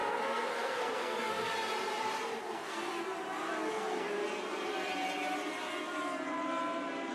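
A field of modlite race cars running together around a dirt oval: many engines at once, their overlapping notes rising and falling as the cars accelerate and lift through the turns.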